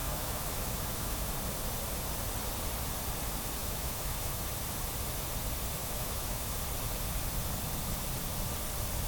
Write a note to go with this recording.
3 minute recording of my back garden recorded on a Yamaha Pocketrak